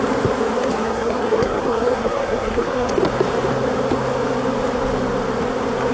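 Many honeybees buzzing in a steady hum from an open hive whose frames are being lifted out, with a couple of faint knocks about halfway through.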